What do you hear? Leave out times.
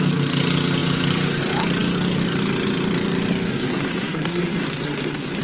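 Toro Power Clear 621 QZE single-stage snowblower running steadily under load, its small four-stroke engine holding speed while the auger chews into deep snow and throws it out of the chute with a steady hiss.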